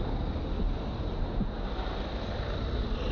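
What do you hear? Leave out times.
Articulated lorry's diesel engine running as it turns slowly past at close range, a steady low rumble with wind buffeting the microphone.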